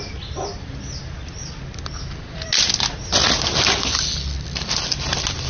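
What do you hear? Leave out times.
Dry leaf litter crackling and rustling in irregular bursts as a hand rummages through it picking up land snails.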